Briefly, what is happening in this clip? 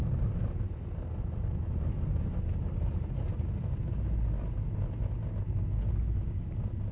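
Mazda 323F being driven, heard from inside the cabin: a steady low drone of engine and road rumble.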